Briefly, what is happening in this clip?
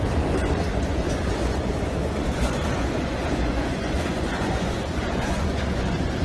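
Freight cars of a long CSX train (boxcars, a tank car, covered hoppers) rolling past close by: a steady rumble of steel wheels on the rails with an ongoing clickety-clack.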